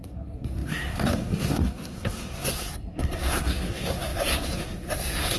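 Cardboard shipping box being opened by hand: flaps and packing tape rustling and scraping, with a sharp knock against the box about one and a half seconds in.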